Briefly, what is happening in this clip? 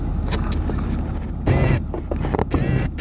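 Heavy construction machinery's diesel engine running with a steady low drone while a crawler crane lifts a precast concrete panel.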